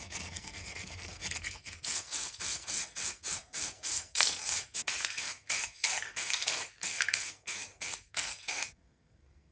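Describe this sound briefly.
Aerosol spray-paint can hissing.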